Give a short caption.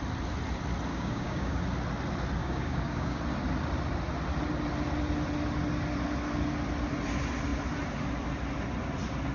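Bus engines running in a terminal lot, a steady low rumble with a held hum.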